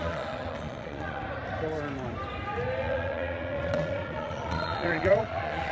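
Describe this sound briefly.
Basketball game sounds in a large gym: a ball bouncing on the court and the voices of players and spectators.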